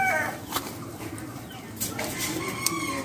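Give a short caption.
A rooster crowing.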